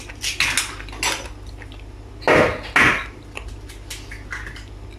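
Eggs being cracked into a mixing bowl: a few light clicks, then two sharp knocks about half a second apart as an eggshell is struck against the bowl's rim.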